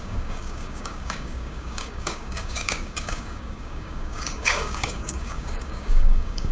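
Light clicks, taps and paper rustles of oracle cards and a paperback guidebook being handled on a table, with a dull thump about six seconds in.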